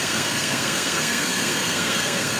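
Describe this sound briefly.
Medical helicopter's turbine engine running steadily, its rotors turning on the ground, a constant high whine over an even rush.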